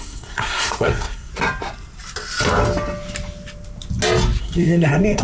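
A metal utensil stirring and scraping in a cooking pot, with several sharp clinks against the pot that ring briefly.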